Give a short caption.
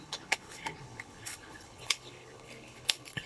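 Kitchen knife cutting a yellow watermelon on a plastic cutting board.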